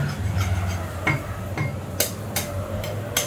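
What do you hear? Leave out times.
Steady low hum under the whole stretch.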